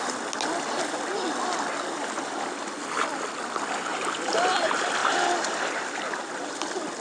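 Shallow sea water splashing and lapping as dogs swim and people wade through it. A sharp click comes about half a second in, and a smaller one near the end.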